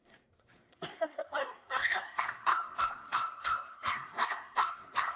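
A dog's squeaky toy squeaked over and over as a small dog chews it. The squeaks come in quick succession, about three a second, starting about half a second in.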